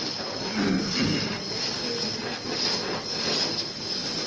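Oxy-acetylene torch flame hissing steadily while it heats a piece of aluminium, with a brief louder rush about a second in.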